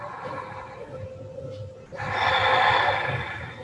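A long, audible exhale of breath that swells and fades over under two seconds, starting about two seconds in, with softer breathing before it.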